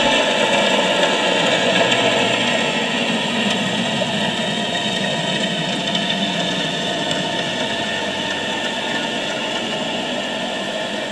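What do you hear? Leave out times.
A motorboat engine heard underwater.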